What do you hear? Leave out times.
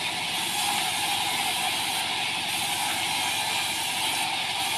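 Band sawmill running steadily, its blade ripping a small board into strips with a loud, continuous mechanical noise.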